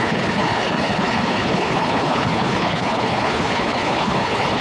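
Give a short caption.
A freight train of container wagons hauled by an electric locomotive passes close by: a loud, steady rumble and clatter of wheels on rail. Thin high whines slide slowly down in pitch as it goes by.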